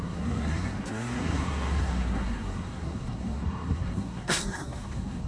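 Vehicle engines running hard under load while a stuck pickup is pulled out of deep snow on a recovery strap, the revs rising in the first couple of seconds. A single sharp knock about four and a half seconds in.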